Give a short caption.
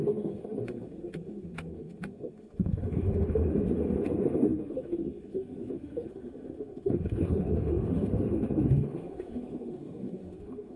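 Underwater breathing through a diving regulator.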